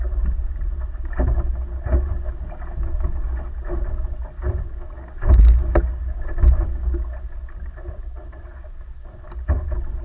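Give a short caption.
Wooden wa'apa outrigger sailing canoe under way, heard muffled: a steady low rumble of wind and water with a faint steady hum, broken by a few sharp knocks.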